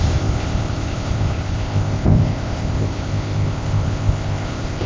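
Minced mutton and onions frying in oil in a pan, a steady sizzle over a low, even rumble.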